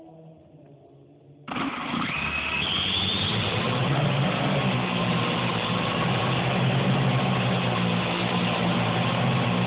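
Parrot AR Drone 2.0 quadcopter's electric motors starting abruptly about one and a half seconds in, whining up in pitch for a moment, then running steadily and loud.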